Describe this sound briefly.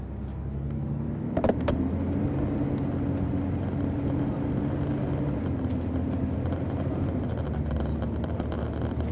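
Detroit Diesel Series 60 diesel engine of an MCI D4000 coach, heard from the rear seat inside the bus, pulling under way.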